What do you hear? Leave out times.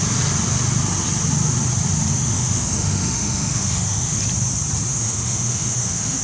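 Steady outdoor background noise: a low rumble under a constant high-pitched hiss.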